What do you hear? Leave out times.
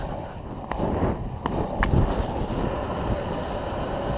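Longboard wheels rolling fast on asphalt with wind rushing over a helmet-mounted camera's microphone.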